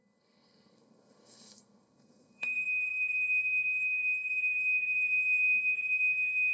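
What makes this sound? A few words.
test tone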